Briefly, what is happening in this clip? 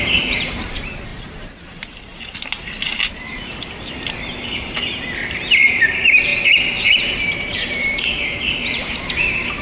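Outdoor wildlife chirping.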